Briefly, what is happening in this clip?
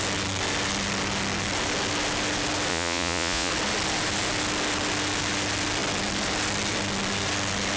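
Electric motor and propeller of an RC Super Cub model plane, picked up by a camera on board, humming steadily with small shifts in pitch under heavy wind rush on the microphone. Loud and distorted throughout.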